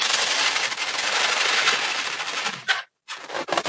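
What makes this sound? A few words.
foam bead balloon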